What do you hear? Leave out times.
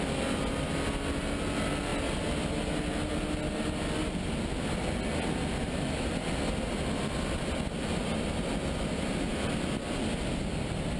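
BMW E36 325i Group N race car's 2.5-litre straight-six heard from inside the cabin, accelerating hard with the engine note rising again and again between short breaks at the upshifts.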